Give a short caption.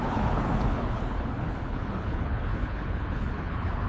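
Street traffic: cars running past on the road alongside in a steady stream.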